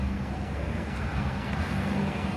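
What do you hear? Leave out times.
Steady low engine-like rumble and hum from nearby traffic or machinery.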